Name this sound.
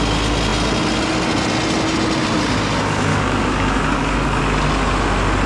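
engine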